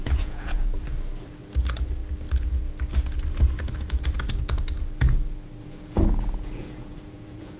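Typing on an Apple MacBook laptop keyboard: a quick run of key taps, then two louder single taps about five and six seconds in.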